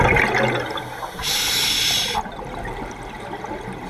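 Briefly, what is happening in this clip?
Scuba regulator breathing heard underwater.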